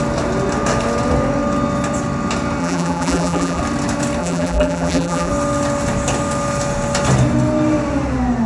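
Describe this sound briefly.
Bulk-item rear-loader garbage truck's hydraulic packer crushing a sofa in the hopper: a steady hydraulic whine over the running engine, with scattered cracks and snaps of the sofa's frame giving way.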